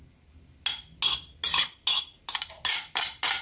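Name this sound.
spoon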